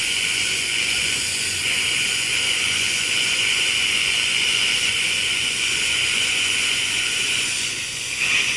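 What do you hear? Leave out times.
Plasma cutter of an NBC-288 multi-process welder cutting through 12 mm steel plate.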